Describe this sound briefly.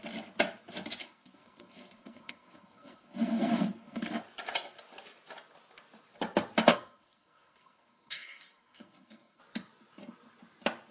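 Screwdriver and metal parts clicking, clinking and scraping against an Xbox's steel casing as it is taken apart, in irregular bursts with short pauses between.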